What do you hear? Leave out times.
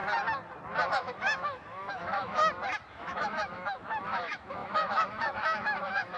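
A flock of geese honking as they fly overhead.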